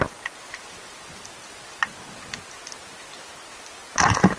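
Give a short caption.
Underwater: scattered sharp clicks and taps, picked up through the camera housing.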